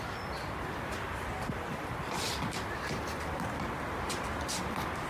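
Tennis ball being hit with rackets and bouncing on paving stones: a string of sharp pocks at irregular intervals.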